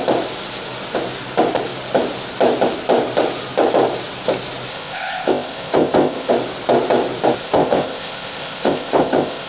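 Stylus tapping and scratching on a pen tablet while numbers are handwritten: short, faint strokes in quick clusters, a few per second, with brief pauses between figures.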